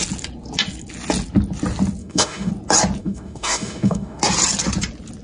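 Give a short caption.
Bare hands squishing and tossing shredded chicken salad dressed with Miracle Whip in a stainless steel mixing bowl: irregular wet squelches and rustles.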